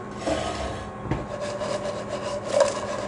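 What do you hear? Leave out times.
Dry bread cubes rattling and scraping against a nonstick frying pan as the pan is shaken over the burner.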